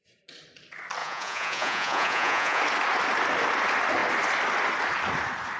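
Audience applauding, building up about half a second in and dying away near the end.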